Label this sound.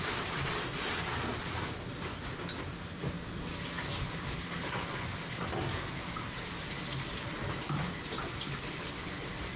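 water tap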